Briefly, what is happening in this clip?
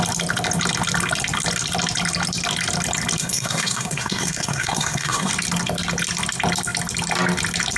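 Tap water running and splashing onto the floor of a stainless steel sink, a steady spattering hiss.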